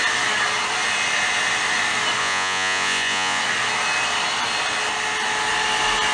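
Hot-air dryer brush running steadily, blowing air through wet hair as it is drawn through, with a faint steady whine over the rush of air.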